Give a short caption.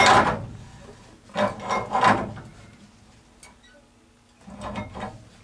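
Threaded gas pipe fittings being turned tight with a pipe wrench.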